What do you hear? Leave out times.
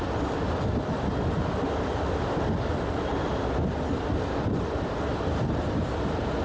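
Loud, steady running noise of a moving train, heard from on board.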